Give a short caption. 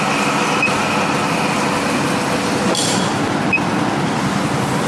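Automatic pipe-cutting machine humming steadily at standby, with three short high beeps from its controller keypad as keys are pressed, and a couple of light clicks.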